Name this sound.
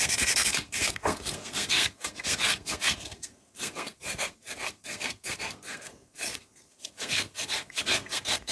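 nail buffer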